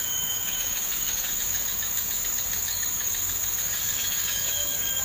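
Insects chirring steadily: a continuous high-pitched drone with faint rapid chirping pulses beneath it.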